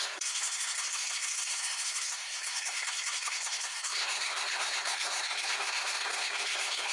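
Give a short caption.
Hacksaw cutting through a thin metal rod.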